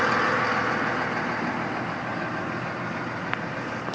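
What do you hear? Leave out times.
Cummins 5.9-litre inline-six turbo diesel of a 2000 Dodge 3500 truck idling steadily.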